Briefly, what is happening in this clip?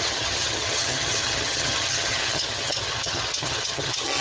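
Diesel locomotive horn: two short toots early on.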